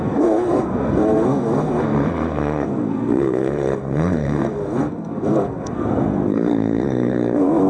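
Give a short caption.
Dirt bike engine revving up and down over and over as it is ridden.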